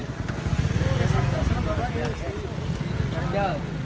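Men's voices talking over a low, rapid rumble that is strongest in the first half and eases off later.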